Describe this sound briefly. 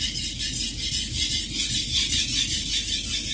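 Carbon-steel gyuto blade scraped rapidly back and forth on a wet Japanese whetstone, a steady fine scraping hiss.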